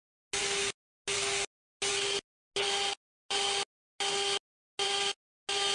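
CNC engraving machine's spindle running and its cutter engraving a metal plate: a steady whine over cutting noise. The sound is chopped into regular bursts about half a second long, a little more than one a second, with dead silence between them.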